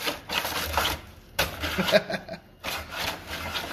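Small 3D-printed PLA paper shredder working paper through its plastic cutters, a rough mechanical grinding and tearing in uneven strokes with two short pauses.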